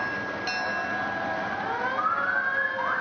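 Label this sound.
siren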